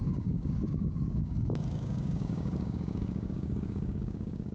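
Yezdi Scrambler motorcycle's single-cylinder engine running as the bike pulls away and rides on, easing slightly near the end. One sharp click comes a little under two seconds in.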